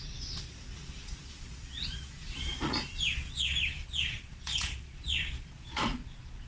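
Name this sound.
bird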